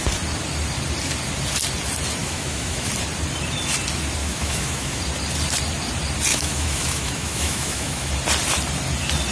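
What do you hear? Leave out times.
Footsteps crunching through dry leaf litter and brushing through low undergrowth, heard as irregular short crackles and rustles.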